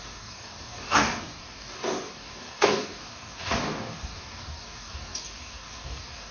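Kitchen cupboard doors being opened and shut: four short knocks and slides about a second apart, the first and third loudest.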